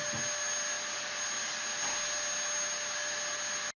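A steady machine whoosh with a few faint steady whining tones running through it, like a running vacuum cleaner or similar motor-driven household appliance; it cuts off abruptly near the end.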